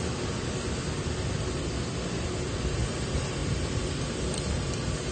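Steady low rumble and hiss of background noise, with a few faint wet clicks near the end as flat rice noodles are slurped and chewed.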